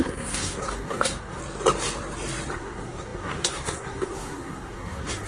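Handling of a nylon sling bag: fabric rustling with scattered light clicks and taps as its compartments are opened and felt through, over a faint steady hum.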